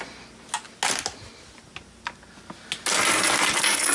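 Small objects on a wooden desk being handled and shoved aside: scattered clicks and knocks of plastic and metal, then a denser clattering rattle about three seconds in.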